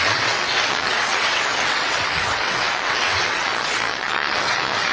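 Audience applauding steadily, with a brief dropout near the end.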